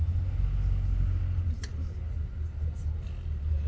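Shuttle bus engine running low and steady, heard from inside the passenger cabin while the bus drives slowly, with a single sharp click about two seconds in.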